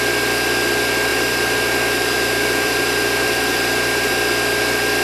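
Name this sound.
water pump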